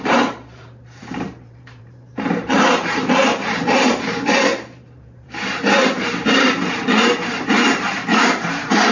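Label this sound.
handsaw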